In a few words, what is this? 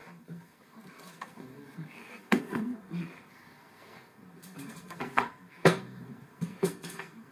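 paint tin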